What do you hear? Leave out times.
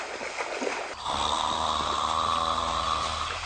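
Feet wading through a shallow stream, an irregular run of splashes.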